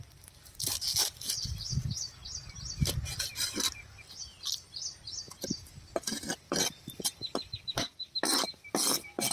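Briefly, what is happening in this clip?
Long steel knife scraping and striking a wooden chopping log as a small sardine is scaled and cut: irregular runs of sharp clicks and scrapes with a few dull knocks and short pauses.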